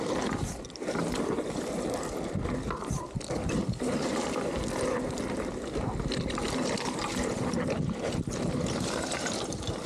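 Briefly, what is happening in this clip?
Mountain bike tyres crunching and sliding over loose shale scree, with loose stones clattering and rattling under the wheels.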